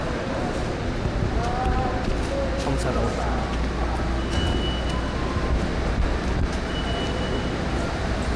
Sound effects > Human sounds and actions
20250326 MercatSantAndreu4 Humans Commerce Traffic Complex
Commerce, Complex, Humans, Traffic